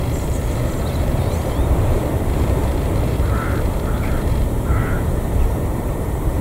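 Wind buffeting the microphone as a steady low rumble, with three short, faint bird calls about halfway through.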